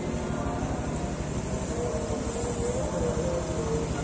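Motorcycle engine idling close by: a steady low rumble. A faint wavering tone comes in over it about halfway through.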